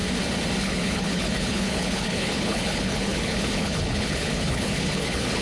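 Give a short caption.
Automatic car-wash gantry running: a steady rushing noise of spray and air with a low hum underneath, heard from inside a car waiting in the wash tunnel.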